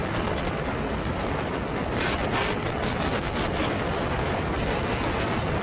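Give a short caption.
Wind howling and buffeting on the microphone of an open-cockpit Formula Ford racing car at speed, over the car's engine.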